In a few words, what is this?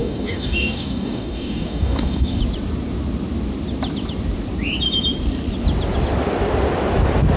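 birds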